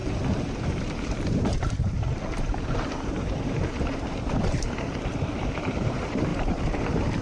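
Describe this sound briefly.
Wind buffeting the microphone and mountain-bike tyres rumbling over a dry dirt trail on a fast descent, with a few sharp knocks and rattles from the bike over bumps.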